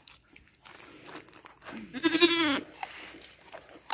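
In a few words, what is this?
goat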